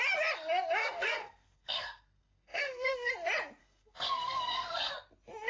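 Shiba Inu dog whining and yowling in a string of about five calls with short gaps between them, some wavering in pitch and some held steady.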